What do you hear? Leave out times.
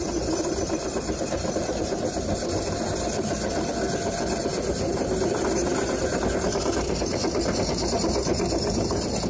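Diesel engine of site machinery running steadily at a low drone, the kind that lifts the concrete bucket.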